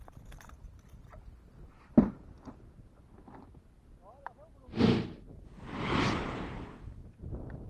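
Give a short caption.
Fishing gear handled on a plastic kayak.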